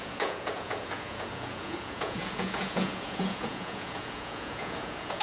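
Electric air fryer switched on and running with a steady fan whir, with knocks as it is handled on a wooden board: one sharp knock under half a second in and another near the end.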